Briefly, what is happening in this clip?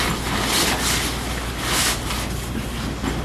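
A backpack zipper drawn in a series of short pulls, mixed with the rustle of clothes and the bag being handled as it is packed.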